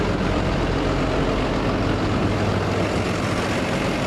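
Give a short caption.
Cummins ISB 6.7-litre six-cylinder diesel engine of a Freightliner M2 106 truck idling steadily.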